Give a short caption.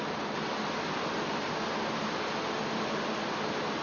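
Steady noise of heavy tractor-trailer trucks driving slowly past, their engines and tyres running evenly, with a faint low hum under it.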